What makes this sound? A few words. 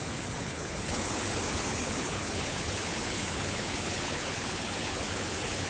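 stream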